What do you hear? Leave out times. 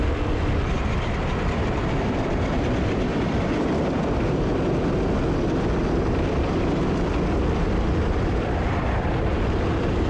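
Rental racing kart's engine running at racing speed, its pitch climbing and dropping several times as the revs rise and fall, under a loud, steady rushing noise.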